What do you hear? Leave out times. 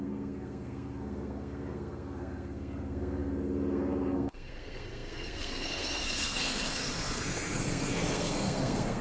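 Airplane engine sound.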